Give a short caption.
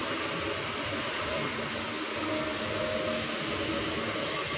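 Steady, loud hiss and crackle of arc welding on steel.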